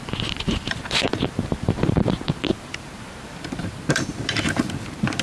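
Footsteps crunching on a leafy forest trail: irregular clicks and crackles, with a quieter pause a little past the middle.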